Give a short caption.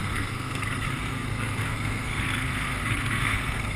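ATV engine running steadily under way, its note shifting up and down in steps with the throttle.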